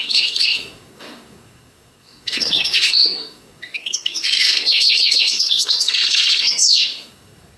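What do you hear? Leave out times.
European goldfinch singing.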